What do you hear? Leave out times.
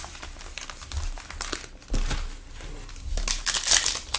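Plastic wrap and foil trading-card packs crinkling and tearing as a hobby box of Panini Select soccer cards is unwrapped and its packs handled and opened, in irregular rustling bursts.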